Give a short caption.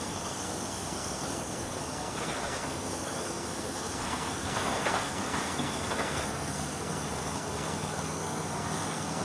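Cabin noise of a Volvo B6BLE single-deck bus.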